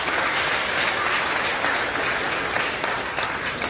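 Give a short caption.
A crowd applauding steadily.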